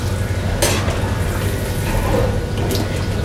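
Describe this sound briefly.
Metal ladle scooping pork rib soup out of a stainless steel pot, with a few faint clinks and scrapes against the metal.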